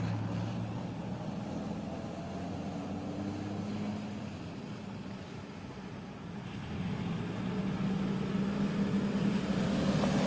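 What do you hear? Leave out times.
Pickup trucks driving past on a snow-covered, slushy road, tyres hissing through the wet snow over the engine noise.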